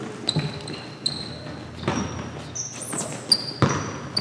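Basketball players' sneakers squeaking on a hardwood gym floor, with scattered footfalls and a basketball bouncing, echoing in the large hall.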